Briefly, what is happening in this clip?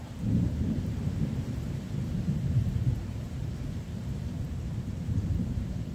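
Steady rain falling on wet concrete.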